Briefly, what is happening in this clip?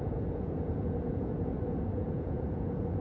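Steady cabin roar of an Airbus A320neo in flight, from its CFM LEAP-1A turbofans and the airflow, heard at a window seat over the wing.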